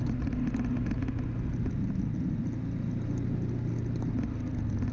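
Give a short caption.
Vehicle engine running as it is driven off-road.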